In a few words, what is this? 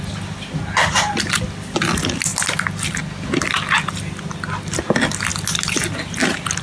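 slime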